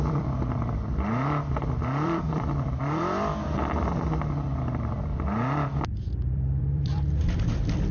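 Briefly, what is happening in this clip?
BMW M5 G90's twin-turbo V8 pulling hard at full throttle, heard from inside the cabin.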